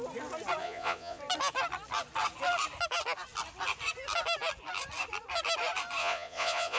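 A flock of birds giving goose-like honking calls, many short calls overlapping, growing denser about a second in.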